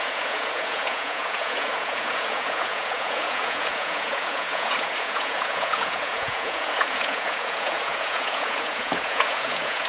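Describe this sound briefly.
Rushing water of a small river rapid, a steady hiss.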